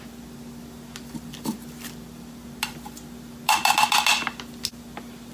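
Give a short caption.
Kitchen handling sounds as smoothie ingredients are measured out.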